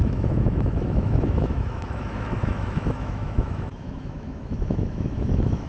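Riding a motor scooter along a road: wind buffeting the microphone over the running engine and road noise. The sound gets a little quieter and duller about four seconds in.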